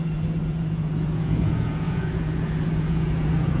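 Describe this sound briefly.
A steady low mechanical hum with a rumble beneath it, unchanging and without distinct events.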